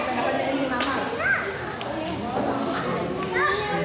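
Young children's high voices chattering and calling out over a murmur of other voices in a large hall; a child's voice rises in pitch near the end.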